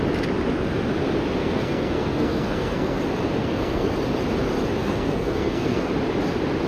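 Water pouring over a low river dam: a steady, unbroken rush.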